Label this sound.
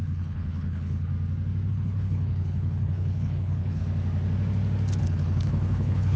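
truck engine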